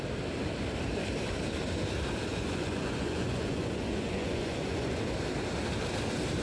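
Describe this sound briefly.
Ocean waves breaking on a beach.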